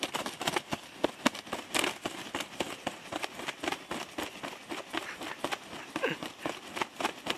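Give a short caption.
Wings of a shot wild turkey gobbler, held up by the legs, flapping and beating in reflexive death throes.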